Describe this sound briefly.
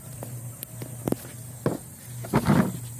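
Handling and footstep noises: a few sharp clicks.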